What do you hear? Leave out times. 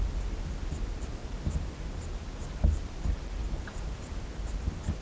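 Low, muffled rumble of water heard through an underwater camera's waterproof housing, with a faint high whine ticking at an even pace.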